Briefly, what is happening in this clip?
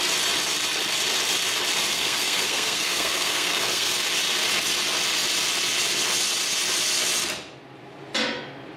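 Wire-feed (MIG) welder arc on steel.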